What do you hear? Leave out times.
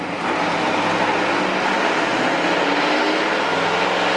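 The 306 ci V8 of a 1992 Mustang LX, fed by twin 50 mm turbos blowing into a Vortech S-trim supercharger, pulling hard on a chassis dyno.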